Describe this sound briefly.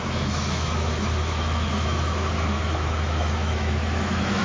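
Rat-rod pickup's engine running loudly as it rolls slowly past.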